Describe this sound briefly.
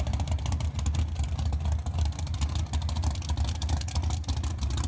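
Drag racing car engines running at low revs, with a steady deep, uneven beat.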